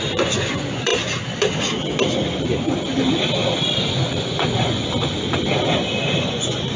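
Flat metal spatula scraping and clacking against a large iron tawa as chicken masala is stirred and turned, several sharp strikes at irregular intervals over a steady frying sizzle.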